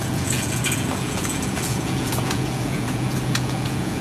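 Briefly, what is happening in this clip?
Grocery store ambience: a steady low hum with a shopping cart rolling along, its wheels and wire basket rattling faintly.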